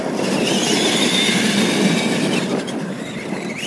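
R/C monster trucks racing across dirt: a high motor and gear whine climbing as they accelerate, then holding, over the rough noise of tyres on dirt, with a second rising whine near the end.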